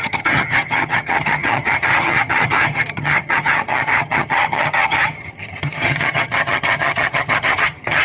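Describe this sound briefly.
Hand sanding or scraping the plastic shell of an old water tank: rapid back-and-forth rasping strokes, in runs broken by a few short pauses.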